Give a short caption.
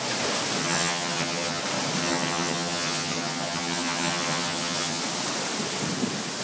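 Tropical-storm wind and choppy lake waves: steady rushing wind with waves splashing against a dock and a rocky shore.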